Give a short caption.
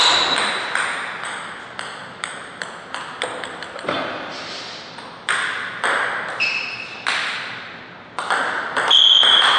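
Table tennis rallies: the plastic ball clicking in quick succession off the rubber-faced bats and the tabletop, in several rallies separated by short pauses between points.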